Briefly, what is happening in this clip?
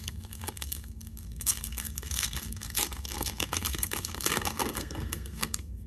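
Foil wrapper of a 2020 Topps Opening Day trading-card pack being torn open and peeled back by hand.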